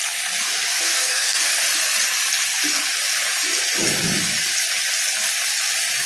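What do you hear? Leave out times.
Tomatoes and powdered spices frying in hot oil in a black kadai.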